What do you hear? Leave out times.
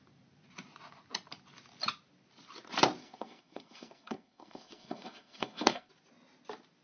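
Cardboard packaging rustling and scraping as a wooden presentation box is slid out of its cardboard sleeve, with scattered sharp clicks and knocks as the box is handled.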